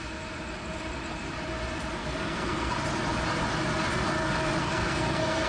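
Diesel locomotives of an approaching CSX freight train running, their engine sound growing steadily louder as the train nears.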